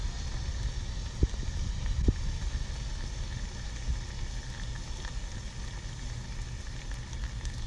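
Sticks of bubble gum bubbling and sizzling in a shallow layer of boiling water in a saucepan, a steady sizzle with fine crackles. Two short low knocks come about one and a half and two and a half seconds in.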